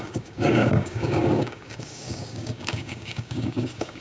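Sheet of origami paper being folded and creased by hand, the corners brought in to the centre, with soft rustling and a few sharp crinkles. A brief low murmur is heard about a second in.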